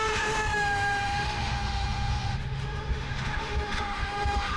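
Brushless electric motor of a 17-inch DEERC RC speedboat whining steadily at speed, with the hiss of spray from the hull. The whine dips slightly in pitch about half a second in.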